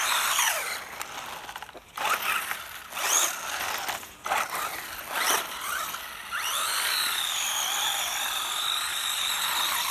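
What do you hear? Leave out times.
WLtoys A979-B electric RC monster truck driving fast: the motor and drivetrain whine, gliding up and down with the throttle in repeated spurts, with short breaks where it lets off.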